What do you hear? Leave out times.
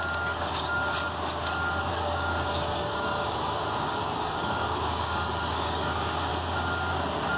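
Backup alarm beeping at a steady, even pace on heavy earthmoving machinery, over the steady low running of diesel engines on bulldozers, an excavator and dump trucks.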